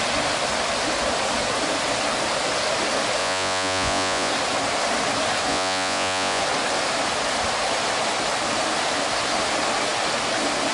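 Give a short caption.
Water fountain splashing steadily: falling water spattering in a continuous, even rush with no change in level.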